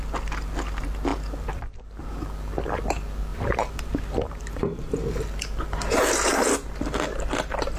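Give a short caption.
Close-miked eating of noodle soup: wet chewing and mouth clicks.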